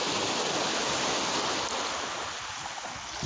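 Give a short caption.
Small waves breaking and washing up a pebble beach, the wash swelling and fading in slow surges.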